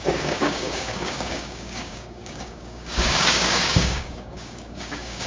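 Plastic packing material and packing peanuts rustling as a bubble-wrapped part is handled and lifted from a shipping box. The rustling is loudest for about a second just past the middle, with a couple of low thumps.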